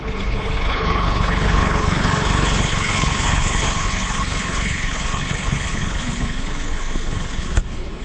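A car driving along a road, heard from inside: steady engine hum with tyre and wind noise. A single sharp click comes near the end.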